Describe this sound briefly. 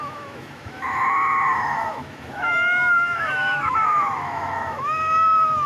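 Cats yowling as they wrestle.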